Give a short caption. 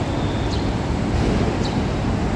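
Steady outdoor background rumble.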